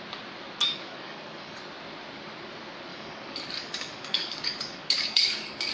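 A spoon clinking against a glass cup and steel mixing bowl while cream is scooped into custard: one sharp click about a second in, then a run of short ringing clinks, several a second, from about halfway through.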